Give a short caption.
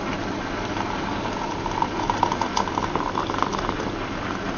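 Boiling water poured in a thin stream from a stainless steel electric kettle into a mug.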